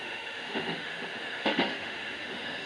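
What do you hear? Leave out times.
JR West 221 series electric train running along the line.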